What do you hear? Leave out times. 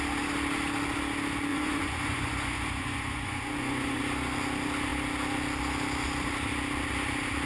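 Sport motorcycle engine under way.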